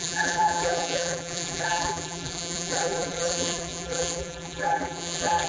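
An animal's short, high calls repeated about nine times at uneven intervals, yips of the kind a small dog makes.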